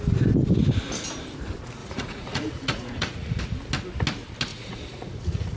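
A loud low rumble in the first second, then a steady series of sharp taps, about three a second.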